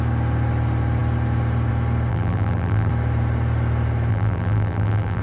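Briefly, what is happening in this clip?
A Cessna 172's piston engine and propeller running steadily in level flight, heard from inside the cabin as a constant low drone.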